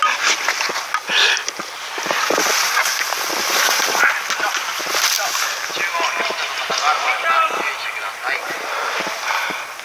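Indistinct voices among irregular rustling and scattered sharp clicks and knocks, with no steady sound underneath.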